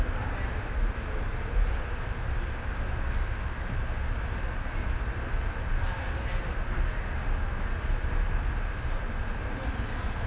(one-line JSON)
{"title": "Ave., Seattle, WA, USA - Doc Maynard's Pub (Underground Tour Intro)", "date": "2014-11-12 11:05:00", "description": "Inside a restored 1890s saloon, a group of about 25 people listen to the introduction to \"Bill Speidel's Underground Tour.\" Patti A. is the tour guide. Stereo mic (Audio-Technica, AT-822), recorded via Sony MD (MZ-NF810).", "latitude": "47.60", "longitude": "-122.33", "altitude": "30", "timezone": "America/Los_Angeles"}